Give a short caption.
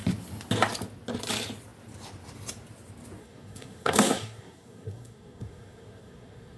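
Handling noises on a craft table: a plastic glue bottle and paper flower cut-outs moved about on a cutting mat. A scatter of light taps and rustles.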